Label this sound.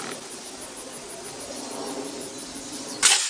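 suppressed rifle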